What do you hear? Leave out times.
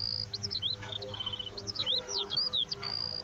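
Small songbirds chirping: quick high notes sweeping up and down, with two short rapid trills. They sound faint, as a background bed.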